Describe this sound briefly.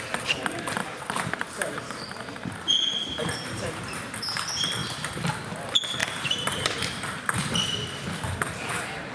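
Table tennis balls clicking off bats and tables at several tables at once, scattered irregular clicks with short high pings, over a murmur of voices.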